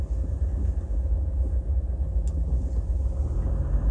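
Low, steady road and engine rumble inside a moving car's cabin, with a faint click about two and a half seconds in.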